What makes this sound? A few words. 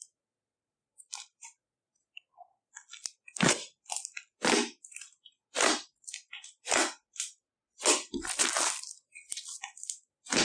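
slime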